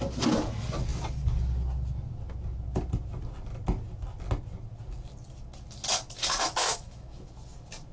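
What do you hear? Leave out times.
Hands handling a sealed trading card box: the plastic shrink-wrap peeled and crinkled off, the box's hinged lid opened and the inner box lifted out and set down, giving scattered taps, rustles and knocks.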